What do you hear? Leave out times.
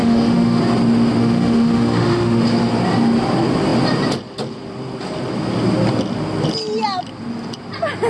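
Go-kart engine running steadily with a low, even hum.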